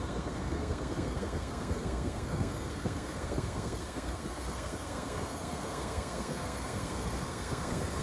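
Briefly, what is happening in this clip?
Wood-Mizer LT40 sawmill's engine running steadily, without a cut being made.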